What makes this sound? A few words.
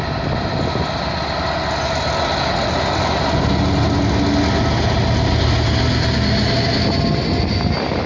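freight train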